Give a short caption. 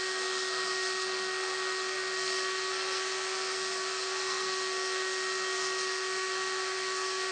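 Shop vac running and driving the air-turbine Dremel VRT1 vacuum-powered rotary tool while its ball engraver bit engraves steel: a steady whine with several steady higher tones over rushing air noise.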